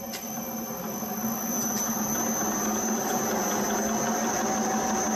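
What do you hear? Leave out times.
Acraturn metal lathe running and turning the outside diameter of a brass workpiece with a tool bit: a steady machining hum and cutting noise with a thin high whine.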